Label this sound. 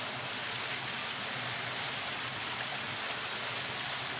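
waterfall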